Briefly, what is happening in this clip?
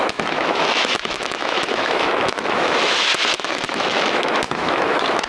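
Fireworks display: a continuous barrage of shell bursts and crackling.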